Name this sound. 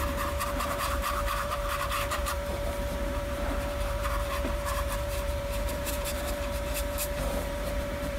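paintbrush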